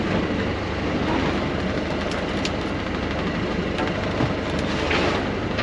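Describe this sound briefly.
A boat's engine running steadily, with a few sharp knocks and clicks now and then.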